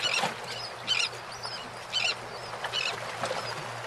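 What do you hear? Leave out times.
Sea ambience.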